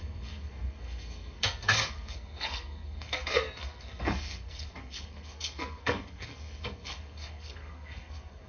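A metal spoon clinking and scraping against a pot and bowl, a scattering of sharp knocks, as cream is spooned into a pan of gravy. A low steady hum runs underneath.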